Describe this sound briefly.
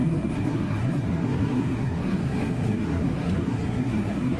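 Steady rumble in the cabin of an Airbus A350-900 airliner on approach, from its Rolls-Royce Trent XWB engines and the airflow over the fuselage, with a faint steady high whine above it.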